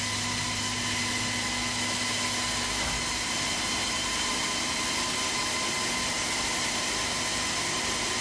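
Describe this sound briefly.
Weber KLE 2000 wide belt sander running with a loud, steady hum and whine.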